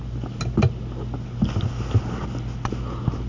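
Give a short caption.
Sharp clicks and light knocks as a cat plays, pawing at a cable on a chair.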